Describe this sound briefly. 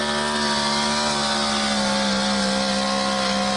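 Pro Stock 4x4 pulling truck's engine, in a square-body Chevrolet pickup, running hard under load as it pulls the sled.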